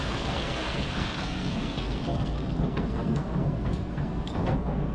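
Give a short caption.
Kobelco hydraulic excavator's diesel engine running steadily under working load.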